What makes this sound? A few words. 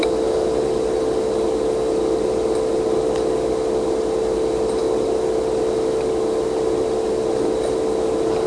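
computer fan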